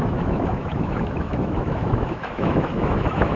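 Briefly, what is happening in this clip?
Wind buffeting the microphone over water rushing and splashing along a sailing catamaran's hull.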